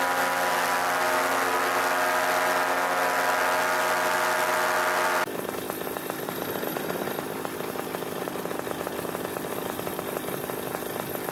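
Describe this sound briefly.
Paramotor engine and propeller running steadily at high power.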